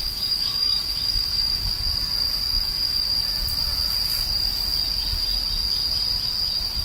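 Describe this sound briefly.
Insects trilling.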